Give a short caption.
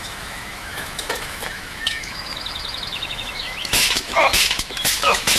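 Pistol gunfire in a mock gunfight.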